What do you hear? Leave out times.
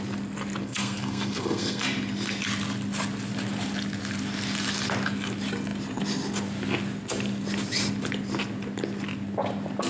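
Close-miked biting and chewing of a Flamin' Hot Cheetos burger: crunchy bites and crackly mouth sounds.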